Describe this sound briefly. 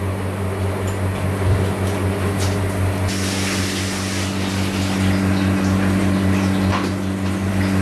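Steady low machine hum with a few light clicks and knocks.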